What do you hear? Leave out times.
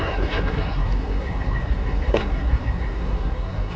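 Water sloshing and dribbling in a bucket as a piece of steel is rinsed of stripping acid.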